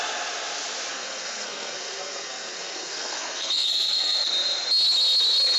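Water polo referee's whistle blown twice in long steady blasts. The first starts about three and a half seconds in, after a few seconds of noisy pool-hall din, and the second follows a moment later and runs to the end.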